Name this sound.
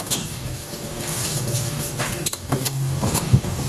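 brake hardware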